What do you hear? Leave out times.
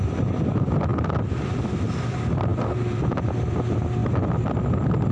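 Strong wind buffeting the microphone over the steady drone of heavy machinery running.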